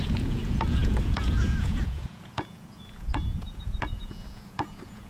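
A basketball being dribbled on an outdoor asphalt court: a sharp bounce about every three quarters of a second, nine times.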